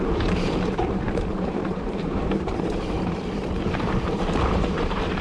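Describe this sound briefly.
Wind rushing steadily over the microphone and the rumble of a mountain bike riding a rough, rocky trail, with occasional faint knocks.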